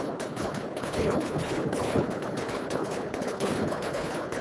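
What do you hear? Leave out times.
A long string of firecrackers going off: loud, rapid, continuous bangs with no break.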